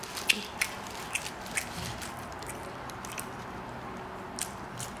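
A person eating a sandwich: chewing and mouth sounds, with a few brief sharp clicks.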